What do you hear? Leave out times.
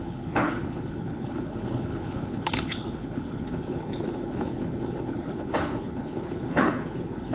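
Long wooden cooking chopsticks knocking now and then against a pot and plastic colander while boiled dog intestines are lifted out of the steaming pot. A steady low rumble runs underneath.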